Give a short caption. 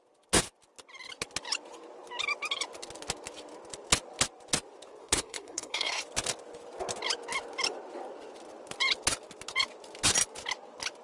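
Metal hand tools clicking, clinking and knocking against a manual transmission case as its bolts are worked loose, over a faint steady hum.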